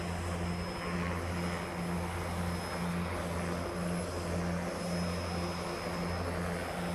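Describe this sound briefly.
Helicopters running on the ground, turbines and rotors going steadily. A low, evenly pulsing rotor beat sits under a thin high turbine whine.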